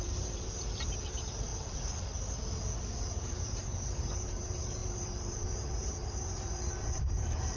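Insects trilling steadily and faintly in a high, slightly pulsing band over a low outdoor rumble, with one short low thump about seven seconds in.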